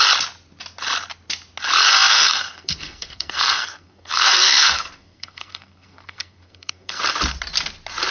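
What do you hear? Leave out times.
Toy money gun's small DC motor and gear reduction spinning the rubber feed wheel, with its case open, shooting paper five-dollar bills out of the front. It runs first in a string of short trigger bursts.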